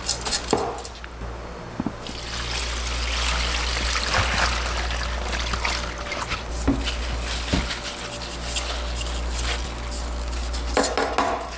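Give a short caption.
Kitchen prep sounds: a knife cutting napa cabbage on a wooden board, a plastic basin being handled, and stretches of running or pouring water, all with scattered knocks.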